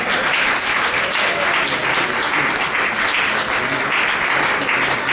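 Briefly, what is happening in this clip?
Audience applauding.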